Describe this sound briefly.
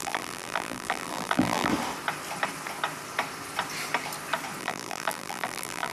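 A clock ticking with a steady, even beat, broken by a few louder knocks as the brass clock movement is handled and set into a wooden test stand.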